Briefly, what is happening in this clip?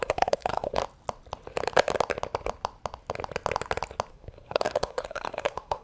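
Sharp clicks and taps from lip gloss tubes handled at the microphone.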